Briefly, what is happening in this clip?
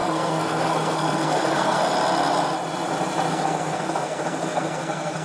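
Homemade wood lathe running, its belt-driven electric motor humming steadily as it spins a turned spindle that is being hand-sanded.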